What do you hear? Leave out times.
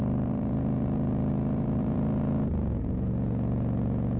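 Triumph Scrambler 1200 XC's 1200 cc parallel-twin engine heard from the saddle at riding speed.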